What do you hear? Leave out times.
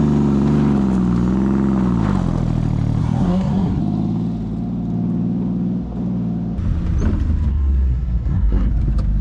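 Honda Acty mini truck's small three-cylinder engine pulling the truck along a dirt track, its revs rising and falling several times as it climbs.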